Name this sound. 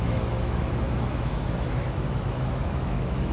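traffic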